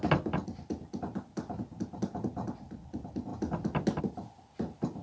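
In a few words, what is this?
clay tapping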